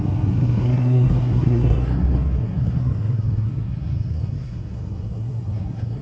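Motor scooters passing close by, their engines swelling to the loudest point about a second in and then fading into a steady low rumble.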